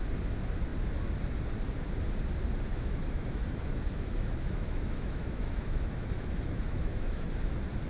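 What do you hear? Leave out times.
Steady, loud low rumbling noise with no distinct events or pitch.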